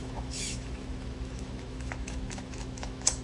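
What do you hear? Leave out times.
Sparse small clicks and taps of a precision screwdriver working a tiny screw out of a plastic servo and 3D-printed rack housing.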